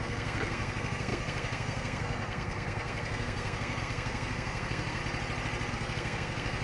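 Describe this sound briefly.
Huayee SHY360 mini skid steer's engine running steadily with a steady whine while the bucket loaded with 400 lb of rock bags is lowered.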